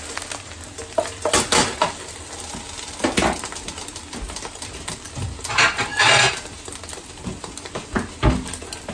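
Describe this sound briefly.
Beaten eggs sizzling in a nonstick frying pan.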